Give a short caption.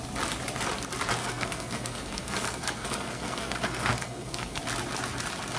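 Soft bread dough being mixed in a bowl as flour is worked in: a continuous run of irregular scraping and sticky clicking over a steady low hum.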